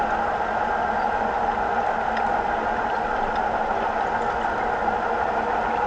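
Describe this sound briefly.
Underwater recording: faint scattered crackling clicks.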